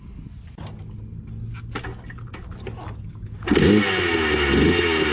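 A 1987 Kawasaki KDX200's two-stroke single-cylinder engine fires and starts about three and a half seconds in, then runs with its revs rising and falling. It catches now that the clogged Lectron carburettor has been cleared with air from a bicycle pump. Before that, a few faint clicks and knocks.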